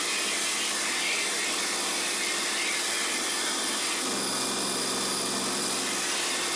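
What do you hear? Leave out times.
Bench belt sander running steadily while a short piece of aluminium tube is held against the belt and sanded.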